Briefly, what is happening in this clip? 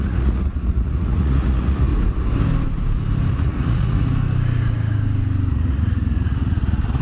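Yamaha FZ-09's 847 cc inline three-cylinder engine under way on the road, with strong wind rush.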